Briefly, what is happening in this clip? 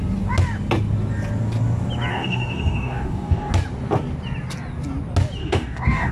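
Rubber ball thrown and caught over and over.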